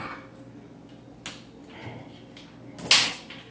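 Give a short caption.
Light knocks and clatters of a small frying pan and kitchen utensils being handled and set down at a gas stove, as the pan is greased with oil.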